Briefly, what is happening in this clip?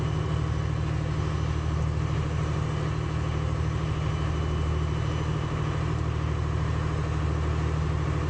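A boat's engine running steadily, a loud, even low drone with no change in speed.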